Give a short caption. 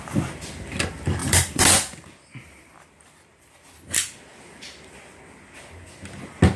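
Small metallic clicks from the knob of a manual staple gun being turned.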